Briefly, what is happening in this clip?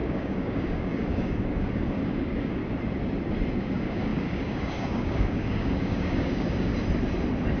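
Intermodal freight train cars rolling past on the rails, a steady rumble of wheels on track with some clickety-clack.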